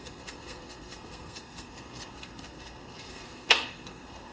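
Ground black pepper being shaken from a seasoning bottle, a faint rhythmic rattle of about four shakes a second that stops about three seconds in. Then a single sharp knock, the loudest sound here.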